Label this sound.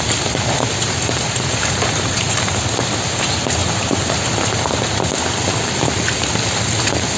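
rain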